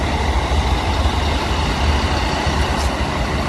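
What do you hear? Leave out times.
Diesel bus engines running: a steady low engine rumble.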